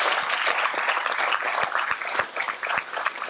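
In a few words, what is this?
audience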